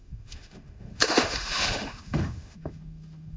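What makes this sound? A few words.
fish splash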